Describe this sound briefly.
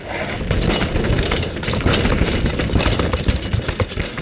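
Full-suspension downhill mountain bike (a 2010 Cove Shocker) ridden fast over dirt and rocks: tyres crunching on stones, with chain and frame rattling and knocking, heard through a GoPro housing with wind noise.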